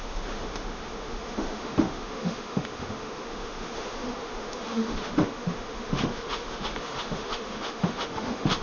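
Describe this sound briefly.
Honeybees buzzing in a steady drone around an opened hive, with scattered knocks and taps as frames are lifted and brushed against the hive box.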